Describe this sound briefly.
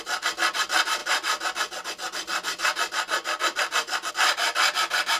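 A fine file being worked back and forth along the edge of a guitar fingerboard in rapid, even scraping strokes, cutting the fret ends down flush with the wood. It is the first stage of a fret dressing, done just after the frets were nipped off.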